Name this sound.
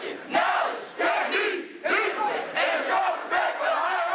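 chanting crowd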